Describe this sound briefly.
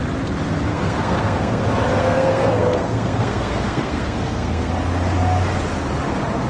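Steady low rumble of road traffic mixed with wind buffeting the microphone.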